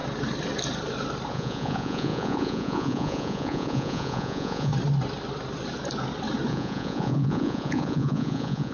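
A motorized tow ('motor dog') running steadily ahead while its towed sled slides over snow and ice, a low drone mixed with the hiss of the runners. A few louder jolts come about halfway through and near the end.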